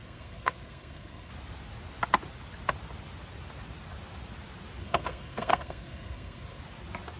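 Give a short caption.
About a dozen sharp clicks and taps, irregularly spaced, from small hard objects being handled, over a steady low background.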